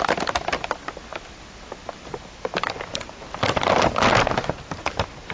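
Crackling, rustling handling noise with scattered clicks and knocks, densest and loudest a little past the middle.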